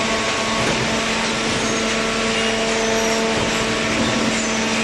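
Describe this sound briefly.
Horizontal hydraulic waste paper baler plant running: a steady machine drone with several held tones over a loud, even noise.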